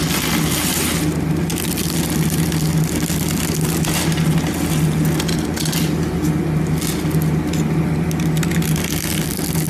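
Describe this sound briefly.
Utility-knife blade cutting through a bar of white soap scored into tiny cubes, the cubes breaking off with dry crackling and crunching.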